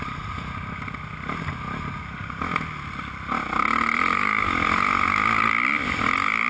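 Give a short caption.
Motocross dirt bike engine heard through a helmet-mounted camera while riding the track, revving hard in bursts of throttle and dropping back between them.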